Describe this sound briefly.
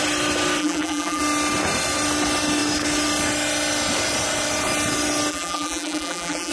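Vertical hydraulic clothes baler's motor and pump running with a steady hum.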